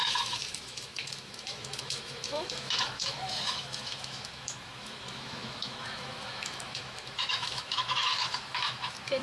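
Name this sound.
frying food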